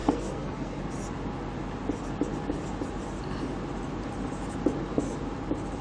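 Marker pen writing on a whiteboard: faint, short, irregular strokes as words are written out.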